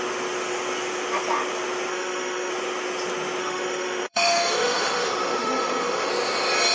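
Crankshaft grinding machine running, its abrasive wheel grinding a journal of a Suzuki 800cc engine's crankshaft under coolant, with a steady hum tone. The sound drops out for an instant about three and a half seconds in, then the grinding is louder, with several steady ringing tones.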